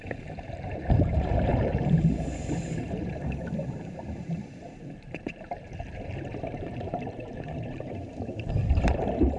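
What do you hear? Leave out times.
Scuba divers breathing through their regulators underwater, heard through an underwater camera housing: a constant bubbling rumble.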